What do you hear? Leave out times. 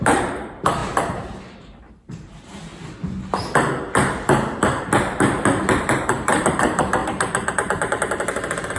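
Table tennis balls clicking sharply off the racket and the table, many in a row, with runs of quickening bounces as balls settle on the table.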